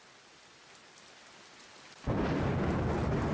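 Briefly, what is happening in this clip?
Thunderstorm: steady rain hiss with faint crackles of thunder, dying down.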